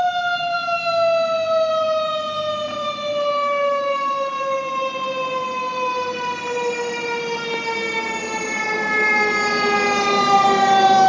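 Fire apparatus siren, climbing quickly in pitch at the start and then falling slowly and steadily for about twelve seconds. It grows louder near the end as the fire engine draws near.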